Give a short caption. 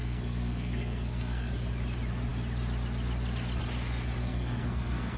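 A motor running steadily, a constant low hum, with birds chirping briefly now and then above it.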